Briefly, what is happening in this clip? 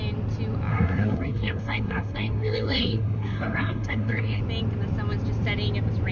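A woman talking over the steady low drone of engine and road noise inside the cab of a moving truck.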